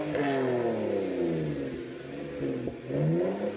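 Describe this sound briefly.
Parked cars' engines revved through their exhausts, one car after another, among them a Nissan Skyline R32 GTS-T's turbocharged straight-six.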